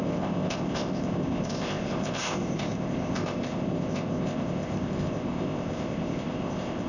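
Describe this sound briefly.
Steady low hum with a few light, sharp clicks.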